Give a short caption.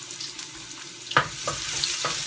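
Food sizzling in hot oil in a wok.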